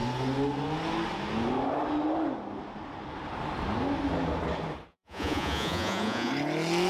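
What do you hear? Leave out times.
Nissan GT-R's engine pulling hard as the car accelerates away, the pitch climbing and dropping back several times through upshifts. After a short break, a BMW M5 accelerates past with its engine note again rising through the gears.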